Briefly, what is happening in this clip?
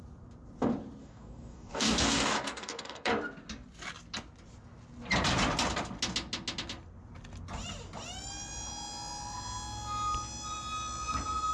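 Steel diamond-plate liftgate platform clanking and banging as it is folded up by hand, several loud metal bangs.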